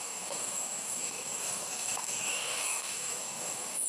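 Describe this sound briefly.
Forest ambience.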